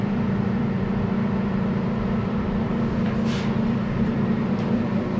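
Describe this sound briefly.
Steady low hum of a running fan unit.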